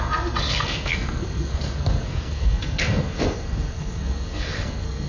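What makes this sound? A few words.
laughter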